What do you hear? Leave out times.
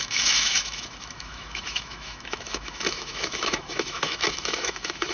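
A clear plastic takeout container being handled.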